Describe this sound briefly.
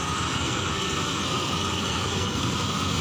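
Kubota DC-35 rice combine harvester running steadily while cutting and threshing rice, its engine and threshing gear making one continuous mechanical noise.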